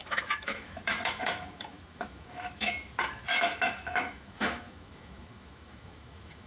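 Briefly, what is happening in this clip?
Metal workshop sounds: irregular knocks and clinks of steel parts being handled.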